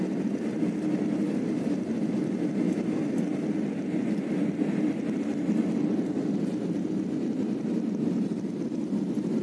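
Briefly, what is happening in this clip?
Airliner cabin noise from a window seat during landing: a steady rush of engines and airflow.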